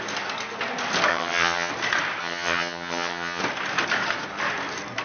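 Stiga table hockey game in play: rapid, irregular clicking and clacking of the rods, plastic players and puck against the rink and boards.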